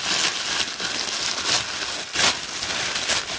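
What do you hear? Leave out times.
Wrapping of a brick of China-Böller II firecrackers being handled and torn open: dense crinkling and rustling.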